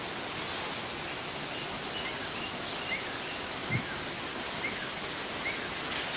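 Steady outdoor background hiss with a run of faint, short high chirps from about two seconds in, and a single low thump about four seconds in.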